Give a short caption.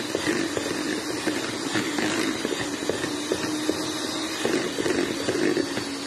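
A few light knocks.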